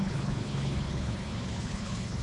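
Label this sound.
truck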